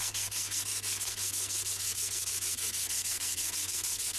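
Hand sanding of a wet carbon fibre windshield with a soft sanding block: quick, even back-and-forth scrubbing strokes, about five a second. It is detail sanding to scuff the part flat before clear coat.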